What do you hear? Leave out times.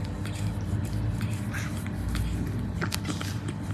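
Soft, scattered clicks and smacks of a baby monkey sucking milk from a feeding bottle, over a steady low hum.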